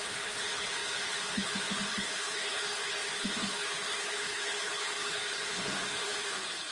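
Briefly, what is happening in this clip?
Power drill running steadily at about 550 RPM, driving an impeller in a water tank: a steady motor whine over water churning.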